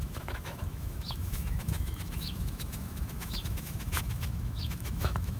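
A dog quietly chewing and tugging at a fabric-strip treat ball, with faint scattered clicks from its teeth and mouth over a low rumble.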